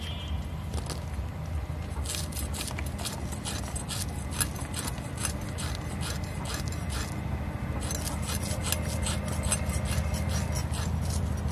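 Koi fish (climbing perch) being scaled and cut on boti blades: rapid, irregular scraping clicks of scales and skin against the metal, starting about two seconds in and growing denser, over a steady low rumble.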